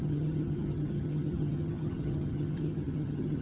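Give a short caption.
Steady cabin rumble inside a Boeing 737-700 heard from a window seat over the wing, its CFM56-7B engines running at low power as the airliner taxis slowly.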